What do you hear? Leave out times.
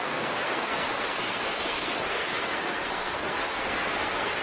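Wind blowing across the microphone over the wash of river water.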